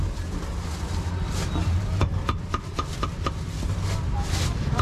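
Meat cleaver chopping roasted meat: runs of quick, sharp strikes, several a second, each with a short metallic ring, over a steady low rumble.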